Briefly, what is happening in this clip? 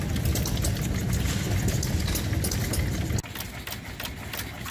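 Small stationary engines running with a steady low drone and a fast run of clicks.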